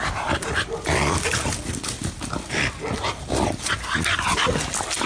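Young American Bully dogs playing and wrestling on grass, making a string of short, irregular dog noises, loudest about a second in.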